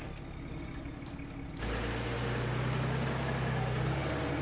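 A vehicle engine running steadily with a low, even hum. About one and a half seconds in it becomes abruptly louder and deeper, then holds steady.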